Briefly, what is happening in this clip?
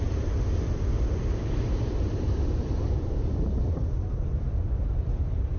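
Steady rumbling roar of surf breaking on a sandy beach, mixed with wind buffeting the microphone.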